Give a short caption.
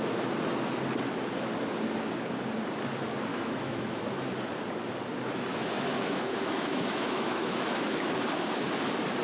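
Churning, choppy canal water with wind buffeting the microphone, and a faint low boat-engine hum underneath.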